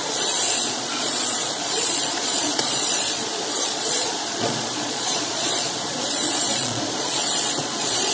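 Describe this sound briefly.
A person chewing a bean-sprout spring roll close to the microphone.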